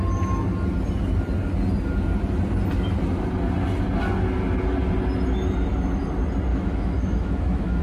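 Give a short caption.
Diesel engine of a heavy logging machine running steadily, heard from inside its cab.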